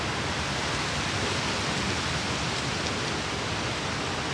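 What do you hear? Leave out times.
Seashore surf: a steady, even wash of water with no separate wave breaks standing out.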